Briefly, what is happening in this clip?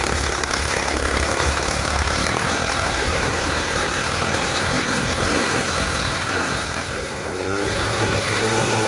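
Gas-powered ice auger running as it bores a hole through lake ice.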